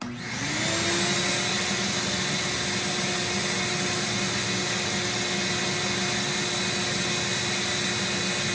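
Shop vac switched on about a quarter second in, its motor whine rising and settling within a second, then running steadily as it pulls air through a cyclone dust separator.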